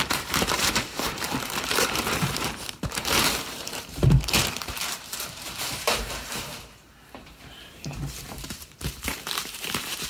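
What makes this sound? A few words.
plastic bag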